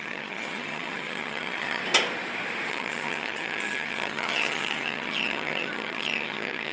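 Coaches of the Swarna Jayanti Superfast Express rolling past as the train departs: a steady rumble of wheels on rail, with one sharp clack about one and a half seconds in and a few short high squeaks a little later. A horn starts to sound near the end.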